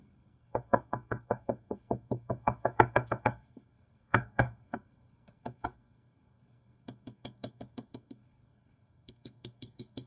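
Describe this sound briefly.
Knuckle knocks read by the piezo sensor of an Arduino knock lock.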